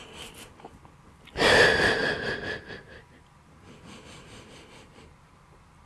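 A person breathing hard while folded forward: one loud breath about a second and a half long, starting near two seconds in, then fainter breathing.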